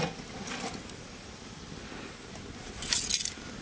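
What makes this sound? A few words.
cow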